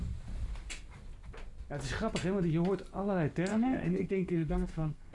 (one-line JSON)
{"title": "naar boven onder de molenkap zonder te malen - over molentermen als zwichten", "date": "2011-07-09 14:55:00", "description": "molentermen in de nederlandse taal", "latitude": "52.15", "longitude": "4.44", "altitude": "1", "timezone": "Europe/Amsterdam"}